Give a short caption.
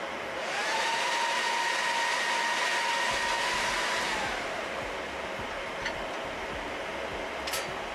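Steady whir of rack-mounted server cooling fans.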